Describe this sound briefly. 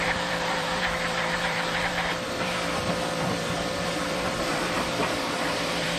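Electric pressure washer running steadily, its motor and pump giving a constant hum under the hiss of the water jet spraying onto a mower deck.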